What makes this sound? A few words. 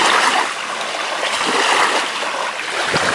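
waves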